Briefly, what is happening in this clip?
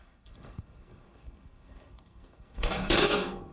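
Kitchen cookware clattering: a couple of light knocks.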